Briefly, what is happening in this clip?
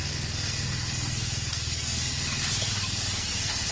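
Squid and onions sizzling hard in a wok over a high gas burner, whose flame gives a steady low rush underneath.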